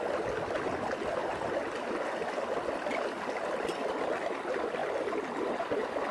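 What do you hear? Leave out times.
Shallow rocky stream running steadily over stones, a constant rush of water.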